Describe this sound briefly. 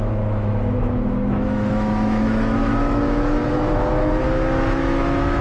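BMW E36 race car engine heard from inside the stripped cabin, pulling hard on track.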